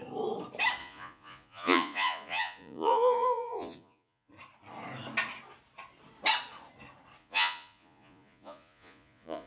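Kombai puppies barking: a run of short barks with pauses between them, and one longer drawn-out call about three seconds in.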